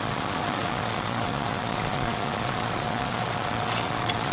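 Steady background hum and hiss of a running machine, with a faint steady whine above it; a few faint light clicks near the end.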